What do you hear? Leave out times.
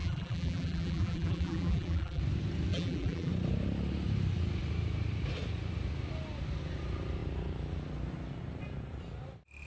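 Heavy truck diesel engine running steadily.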